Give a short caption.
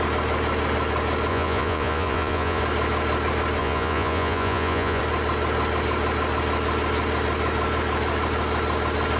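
2020 Paccar PX-9 inline-six diesel engine idling steadily.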